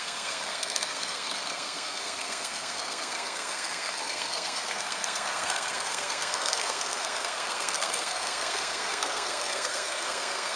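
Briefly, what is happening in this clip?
Märklin HO-scale model train running along metal track: a steady rolling rattle of small wheels on rail, with occasional faint clicks.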